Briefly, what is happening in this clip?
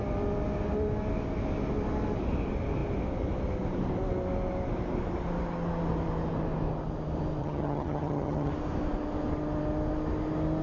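Triumph Daytona 675 inline-three engine running under way, its pitch drifting slowly up and down with road speed, over steady wind and road noise.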